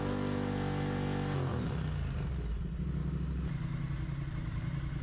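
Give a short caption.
Triumph Speed Twin's parallel-twin engine running through a Nuke aftermarket exhaust with x-pipe.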